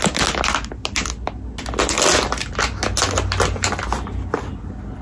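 Clear plastic candy bag of gummy strawberries crinkling and crackling in the hands as it is opened and a gummy is taken out. The crackles are loudest about two seconds in and thin out near the end.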